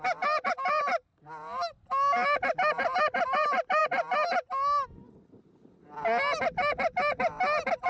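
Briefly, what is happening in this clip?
Hand-blown Canada goose calls, loud and close, run together in fast strings of clucks and honks in several long bursts with short breaks: hunters calling to Canada geese coming in to the decoys.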